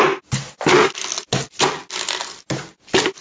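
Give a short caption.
Bare feet stamping and squishing food in a plastic bucket and on a messy floor.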